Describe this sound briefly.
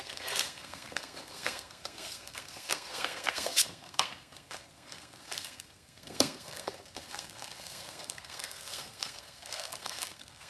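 Plastic wrapping crinkling and a rolled canvas and its paper backing sheet rustling as they are unwrapped, unrolled and smoothed by hand. The rustling is faint and uneven, with a few sharper crackles.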